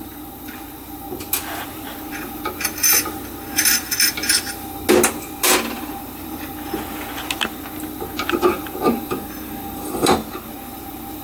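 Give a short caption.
Scattered small metallic clicks and light rattles as steel LM8UU linear ball bearings are worked off a 3D printer's carriage and handled, with a few sharper ticks along the way.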